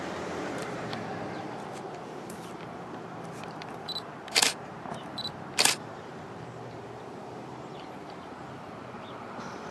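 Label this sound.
crossing bell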